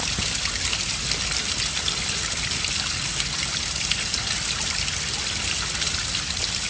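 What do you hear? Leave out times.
A small waterfall: a thin stream of water trickling down a rock face into a pool, a steady, even rush of water.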